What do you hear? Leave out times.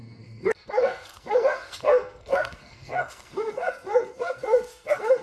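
Hunting dogs barking at wild boars, baying at the game.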